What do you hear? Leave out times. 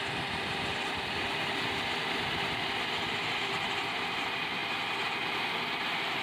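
Zoomlion 4LZ-4.0B combine harvester running steadily while its unloading auger discharges threshed paddy through the spout.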